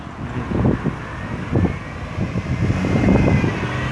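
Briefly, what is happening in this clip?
Cars and SUVs driving past close by in a steady stream, engines and tyres on the asphalt, swelling as each one goes by.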